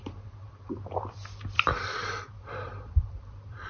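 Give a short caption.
A man breathing heavily and audibly through the mouth, with about three slow exhales, against the burn of a superhot chili he has just eaten, with small mouth clicks in between.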